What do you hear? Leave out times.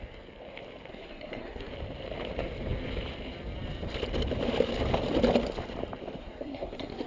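Yeti 575 mountain bike rolling down a rocky, stone-slabbed trail: tyres running over stone and gravel, with frequent knocks and rattles from the bike as it hits rocks.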